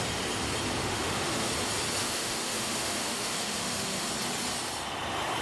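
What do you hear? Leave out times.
JR Kyushu KiHa 185 series diesel railcars running slowly into a station, with wheels rumbling over the rails and track joints. In the latter part there is a steady low diesel engine hum as a train stands or creeps at the platform.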